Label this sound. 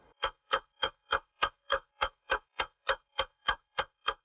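ticking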